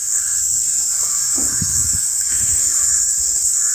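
Ford 3600 tractor engine running at idle as a low, uneven rumble, under a steady high-pitched drone of insects.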